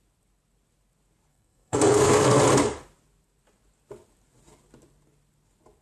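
Electric sewing machine stitching one short run of about a second, starting abruptly and running down, while sewing round the neckline of a stretch-fabric dog shirt. A few faint taps and rustles follow as the fabric is repositioned.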